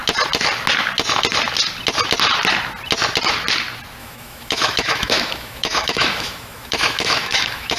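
Spyder Victor CO2 paintball gun firing in rapid semi-automatic strings of several shots a second, each shot a sharp pop with a brief hiss. There are three runs of shots, with a short pause about four seconds in and another about six seconds in.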